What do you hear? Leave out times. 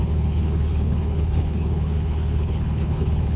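Car engine droning steadily at cruising speed, with road noise.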